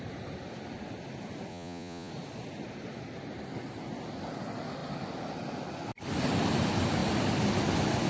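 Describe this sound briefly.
Rushing water of a stream cascading over rocks, a steady rush.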